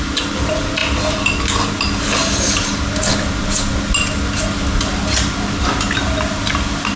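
Eating utensils clicking and clinking against bowls and plates as people eat, in scattered light taps over a steady low background.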